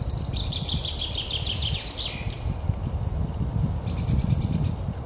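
A small songbird singing two phrases of rapid trills falling in pitch: the first lasts about two seconds, the second is shorter, about four seconds in. A steady low rumble runs underneath.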